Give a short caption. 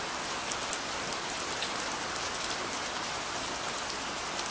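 Steady pouring rain: an even hiss with many sharp individual drop clicks scattered through it.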